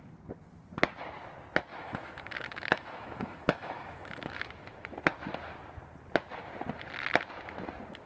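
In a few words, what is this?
fireworks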